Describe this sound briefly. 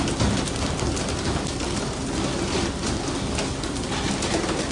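Water spraying from a pole-and-line fishing boat's hull-side sprinklers and hissing onto the sea, over the steady hum of the ship's engine, with scattered knocks and clatters on deck.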